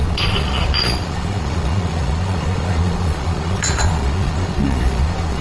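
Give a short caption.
Kitchen utensils clinking and tapping.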